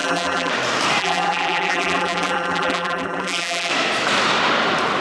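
Hockey match in play in an echoing hall: a steady din of play and players, with knocks and thuds of sticks and ball.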